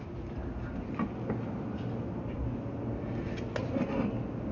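A few light metal clicks and taps as titanium exhaust manifold nuts are handled on the studs, the sharpest a little under four seconds in, over low steady background noise.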